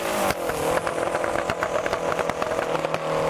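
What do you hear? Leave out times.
Very loud straight-piped Lotus Esprit V8 Turbo, its 3.5-litre twin-turbo V8 under hard driving.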